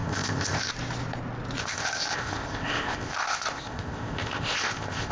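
Cardboard and plastic packaging being handled and pulled open: irregular crackling and crunching in several short bursts, over a low steady hum.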